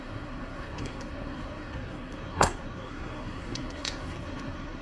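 A few light clicks and taps from small RC shock parts and a pick tool being handled on a bench mat, the loudest about two and a half seconds in, over a steady low hum.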